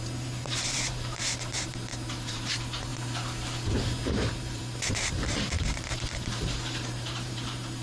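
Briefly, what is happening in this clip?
Paws and claws scratching and rustling on a bedspread as a kitten and a dog spar, in irregular scuffles.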